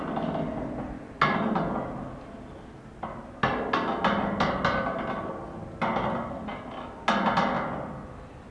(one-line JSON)
{"title": "Wakefield Rd, Huddersfield, UK - KEYS CUT metal sign spinning", "date": "2017-11-14 00:13:00", "description": "Walking home late at night there was just enough breeze to catch the rotatable metal KEYS CUT sign to set it spinning in motion. Using my small TASCAM DR100 and a home made wind sock and putting the microphone very close to the base and side of the sign made this recording.", "latitude": "53.64", "longitude": "-1.77", "altitude": "70", "timezone": "Europe/London"}